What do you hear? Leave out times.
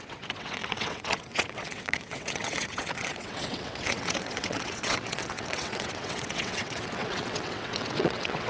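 Foil-lined Oreo cookie packets being torn open and crinkled, with the cookies spilling and clattering onto a heap: a dense, continuous crackle of small rustles and clicks.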